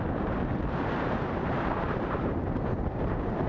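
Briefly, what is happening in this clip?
Wind buffeting the microphone of a pole-mounted action camera held by a parasailer in flight.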